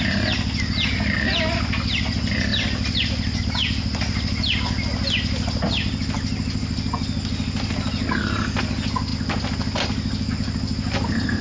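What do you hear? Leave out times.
Chickens clucking and peeping.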